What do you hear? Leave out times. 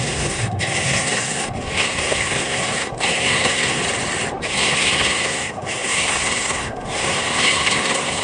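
Turning gouge cutting into a large block of wood spinning on a wood lathe.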